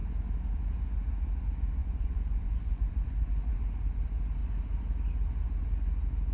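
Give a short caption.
Steady low rumble as a large container ship passes close by, mixed with wind buffeting the microphone.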